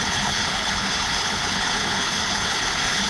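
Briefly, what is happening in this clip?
Steady engine noise: the Airbus A350-900's Rolls-Royce Trent XWB jet engines idling together with the pushback tug's engine running.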